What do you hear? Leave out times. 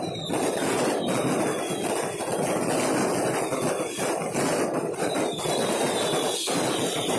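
Dense fireworks barrage: loud, continuous crackling and popping with frequent sharp bangs.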